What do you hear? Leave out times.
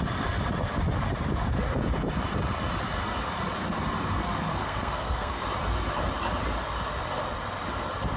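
Vintage railway carriages rolling slowly along the platform, wheels knocking and clattering over the track.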